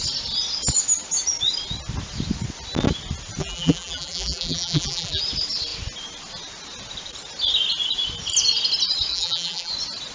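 Small birds singing and chirping outdoors, a mix of quick high twittering phrases, with scattered low thumps mostly in the first half.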